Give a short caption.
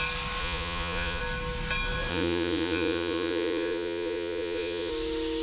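Steam whistle of an Alco 2-8-2T tank locomotive blowing a long, steady blast over a constant hiss of escaping steam.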